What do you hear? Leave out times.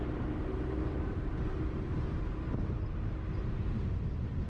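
Steady low rumble of road and wind noise from a car driving at an even speed, with wind buffeting the camera's microphone.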